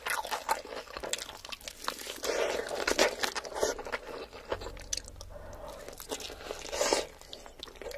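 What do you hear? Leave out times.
Close-miked crunching, biting and chewing as a person eats crisp-skinned chicken, in a dense, irregular stream of crackles and crunches.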